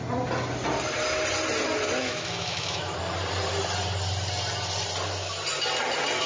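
Electric arc welding on steel plate: a continuous crackle and sizzle from the arc over a steady low hum.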